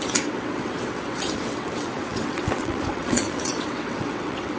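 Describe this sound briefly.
Hand-eating sounds: fingers squishing and mixing rice with dal on a steel plate, with a few soft clicks and clinks from bangles and the plate over a steady low background hum.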